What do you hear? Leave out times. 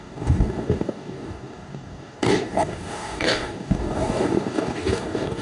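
Cardboard shipping box being opened by hand: picking and scratching at the packing tape, with scattered sharp clicks and several stretches of scraping and tearing as the seam gives way.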